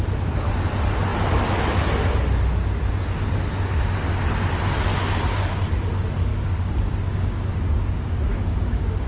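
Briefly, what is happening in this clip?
A car driving on a rain-wet street: a steady low hum of engine and road noise, with two swells of tyre hiss from the wet road surface.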